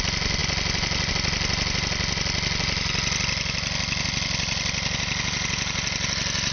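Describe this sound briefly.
Small BSA power unit stationary engine running steadily.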